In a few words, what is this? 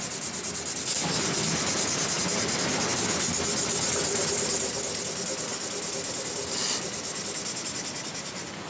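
marker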